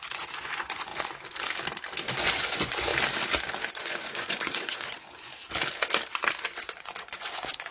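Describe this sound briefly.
Close-miked eating of a Lotteria burger: the paper wrapper crinkles as the burger is handled, and bites and chewing follow.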